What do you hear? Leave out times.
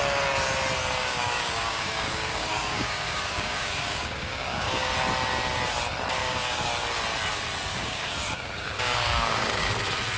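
Corded angle grinder grinding down the edge of plywood siding, its motor whine sagging as it bites into the wood and picking back up as it eases off, with a few brief let-ups.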